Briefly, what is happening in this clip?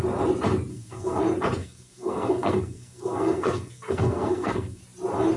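Samsung front-loading washing machine in its wash cycle.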